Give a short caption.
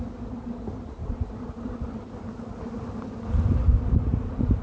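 Honeybees from an opened nucleus colony buzzing in a steady hum.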